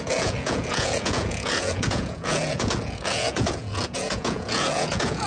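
Ford Mustangs' exhausts popping and banging in rapid, irregular cracks while spitting flames, over the steady low sound of the running engines.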